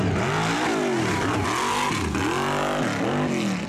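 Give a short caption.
One-ton class mud racing truck's engine revving hard, its pitch dropping and climbing again over and over as the throttle is worked through the turns.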